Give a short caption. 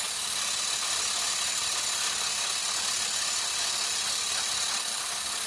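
Montabert HC20 hydraulic drifter on an excavator-mounted rock drill, hammering the drill steel into rock without a break. A loud, steady percussive racket that holds the same level throughout.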